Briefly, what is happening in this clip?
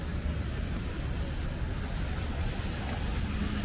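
Steady low rumble of city street noise, traffic and wind, with faint distant voices.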